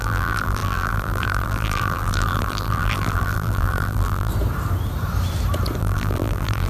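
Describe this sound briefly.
A cat chewing dry kibble, a scatter of small crisp crunching clicks, over a steady buzzing drone in the background.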